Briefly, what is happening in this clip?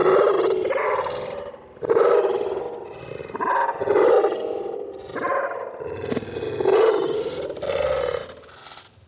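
Large black guard dog growling and barking in deep, drawn-out bursts, one after another, as an aggressive warning at a man standing at the gate.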